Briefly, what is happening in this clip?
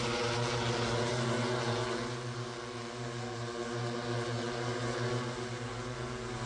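Six-rotor agricultural spraying drone's propellers whirring.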